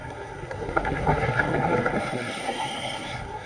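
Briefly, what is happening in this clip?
Scuba regulator breathing heard through an underwater camera housing, two breaths. Each starts with a rush of exhaled bubbles and ends with a short hissing inhale.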